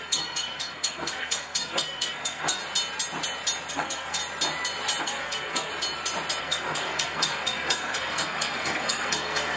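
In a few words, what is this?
crossing bell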